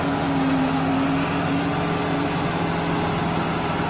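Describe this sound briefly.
Two Massey Ferguson diesel tractor engines, a 385 and a 360, running hard under heavy load as they pull against each other in a tug-of-war.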